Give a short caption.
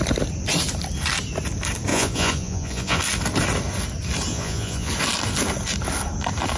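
Irregular crunching and scraping steps on dry ground, each one short.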